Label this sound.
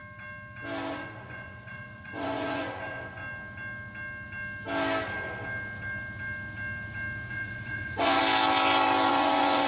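train horn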